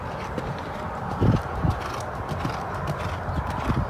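Hooves of a cantering horse on sand arena footing, with two heavier thuds about one and a half seconds in.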